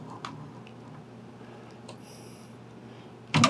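A few faint clicks of the metal vertical GPU bracket knocking against the PC case frame as it is fitted, with louder knocks near the end; mostly quiet in between.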